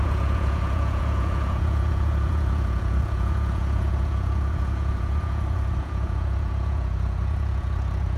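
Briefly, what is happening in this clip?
Ghazi 480 tractor's diesel engine running steadily under load while driving a rotavator that hoes between cotton rows, with a steady whine above the engine note. The sound slowly fades as the tractor pulls away.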